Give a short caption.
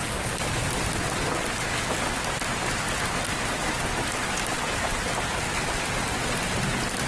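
Steady rain drumming on a roof skylight's glass, with many sharp individual drop ticks. Low rumbles of distant thunder swell up now and then.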